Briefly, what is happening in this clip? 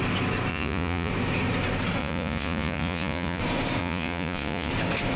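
Massey Ferguson 8280 Xtra tractor engine running steadily under load while pulling a seedbed cultivator, heard from inside the cab, with scattered light clicks and rattles.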